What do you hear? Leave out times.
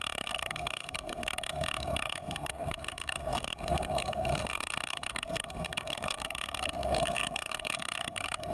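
Travel noise picked up by an action camera moving along a rough dirt trail: a steady rushing hum from wind and rolling, with frequent small knocks and rattles from bumps in the track.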